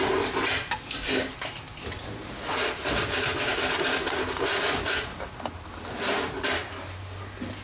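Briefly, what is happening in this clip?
Wood rubbing and scraping by hand as a violin's ribs and upper block are worked for gluing, in two long stretches with a short pause between.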